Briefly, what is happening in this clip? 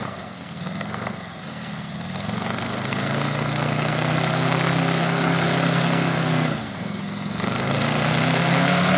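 An engine revving up and falling back several times in long swells.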